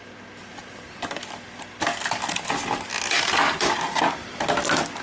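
Hands handling board-game cards and their packaging on a tabletop: a run of irregular clicks, taps and rustles that begins about half a second in and grows busier and louder toward the middle.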